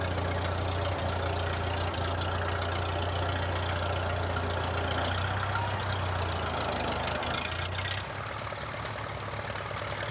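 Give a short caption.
Vintage farm tractor engine idling, a steady low hum.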